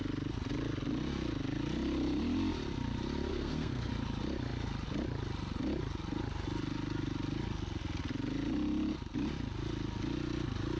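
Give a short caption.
Husqvarna FE 501 enduro motorcycle's single-cylinder four-stroke engine running while riding, its revs rising and falling with throttle and gear changes.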